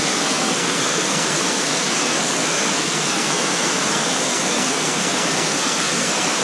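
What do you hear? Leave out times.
Steady rushing of a small stepped waterfall cascade pouring into a river pool.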